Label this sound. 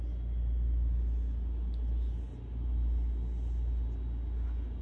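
cat purr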